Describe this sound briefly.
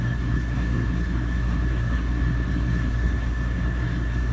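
A steady low background hum, with a thin high whine held unchanged above it; nothing starts or stops.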